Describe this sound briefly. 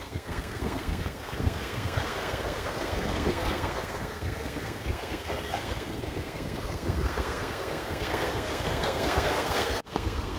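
Wind buffeting the microphone in gusts, over the wash of surf on rocks.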